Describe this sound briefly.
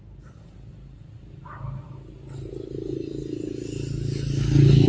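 A low engine rumble, likely a motor vehicle passing.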